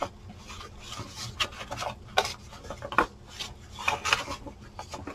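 Paper pages of a handmade journal rustling and sliding against one another as they are handled, in a series of faint, short rustles.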